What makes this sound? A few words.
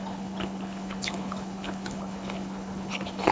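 eating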